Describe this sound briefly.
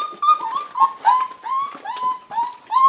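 Four-week-old Great Dane puppies whining and whimpering while they jostle at their mother's teats to nurse.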